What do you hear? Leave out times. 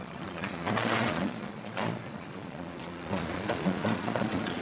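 Tracked hydraulic excavator working: its diesel engine runs steadily while the steel bucket repeatedly scrapes and knocks against broken concrete and soil, with chunks of rubble clattering.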